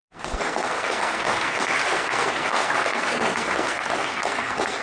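Audience applauding, starting suddenly after a brief silence and keeping up a dense, steady clatter of claps.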